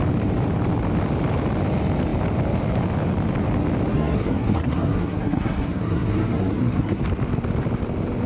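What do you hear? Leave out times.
Aprilia Tuono 1000R's 60° V-twin engine running at fairly steady revs at road speed, with slight dips in pitch a couple of times. Heavy wind rush on the microphone.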